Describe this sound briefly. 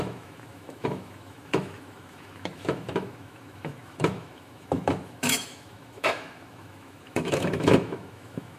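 A utensil knocking against a pan of curry about a dozen times while stirring.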